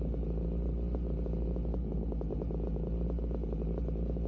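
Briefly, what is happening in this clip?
Backpack paramotor engine and propeller running steadily in flight.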